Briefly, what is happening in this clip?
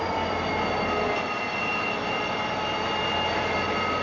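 Slow-moving Irish Rail 071 class diesel-hauled train passing close by, with a steady high squeal of several tones from the coaches' steel wheels.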